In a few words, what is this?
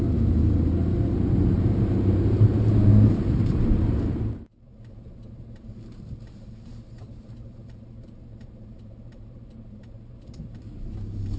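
car engine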